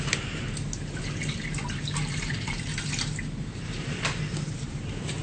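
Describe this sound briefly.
Water dripping and trickling into a plastic basin as a washcloth is wetted and wrung out, in scattered small drips over a steady low hum.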